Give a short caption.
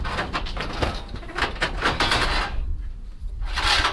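Irregular knocks and rattling from a steel Priefert cattle squeeze chute and its pen panels.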